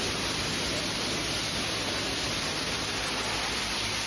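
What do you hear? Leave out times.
Steady rushing hiss of water and foam at a self-serve car wash, with a foam brush being worked over a car's soapy paintwork.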